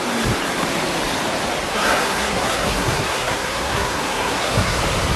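Sea waves washing over a rocky shore: a steady rushing noise with a few soft low thuds.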